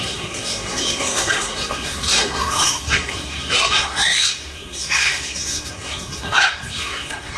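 African grey parrot squawking and whistling: a string of short, separate calls, with a whistled glide about three and a half seconds in.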